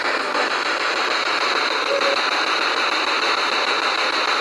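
A steady, even hiss of static with no voices in it and only a faint short tone about two seconds in.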